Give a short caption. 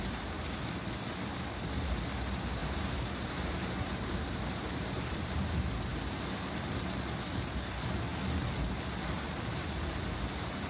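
Torrential rain drumming steadily on a car's roof and windshield, heard from inside the cabin, over a low rumble of tyres on the flooded road.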